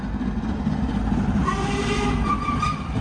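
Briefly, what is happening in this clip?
Steam-hauled passenger train passing at speed.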